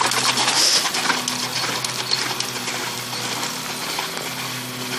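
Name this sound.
horse hooves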